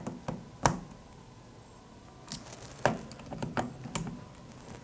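Torque screwdriver with a hex bit working the screws of steel scope rings: a scattered series of short, sharp clicks and ticks at an uneven pace.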